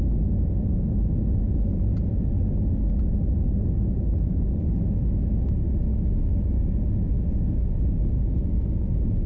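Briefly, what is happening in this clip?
Jet airliner heard from inside the cabin.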